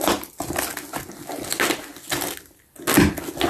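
Parcel packaging crinkling and tearing as it is wrestled open by hand, in short crackles with a brief pause about two and a half seconds in, then a louder rip near the end as it finally gives.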